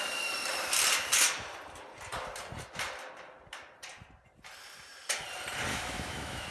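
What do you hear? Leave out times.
Handheld power drill running in short bursts, driving screws into galvanized light-gauge steel truss members, with knocks of the steel sections.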